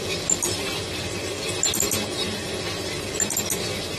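Computer mouse button clicking in quick groups over near silence: a double click about half a second in, then two runs of three or four fast clicks around two and three and a half seconds in.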